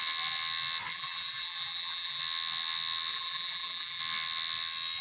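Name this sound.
tattoo machine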